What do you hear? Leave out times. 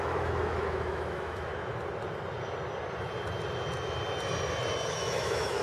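Turbofan engines of a twin-engine business jet with rear-mounted engines, coming in to land: a loud, steady jet noise starts suddenly.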